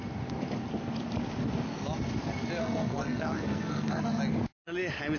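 Steady city street traffic noise with a few light clicks, and people talking in the background from about halfway through. It cuts off abruptly near the end, just before a man starts speaking close up.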